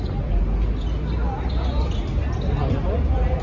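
Dodgeballs thudding and bouncing on a hard court during play, a few separate ball impacts, with players calling out.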